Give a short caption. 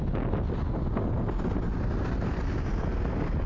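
Steady wind noise buffeting the microphone of a camera on a moving motorcycle, mixed with the bike's engine and road noise.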